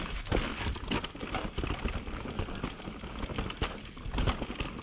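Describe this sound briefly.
Mountain bike ridden fast down a dirt and rocky singletrack: continuous rumble of knobby tyres on dirt, with the bike's chain and frame clattering over bumps.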